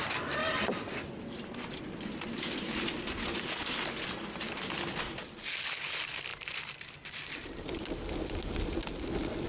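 A knife cutting through citrus and striking a wooden board a couple of times, then rustling and handling noise as wet clay is packed by hand over aluminium foil. Birds call in the background.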